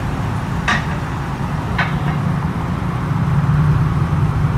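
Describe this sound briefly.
Mark VII ChoiceWash XT automatic car wash running its wash cycle.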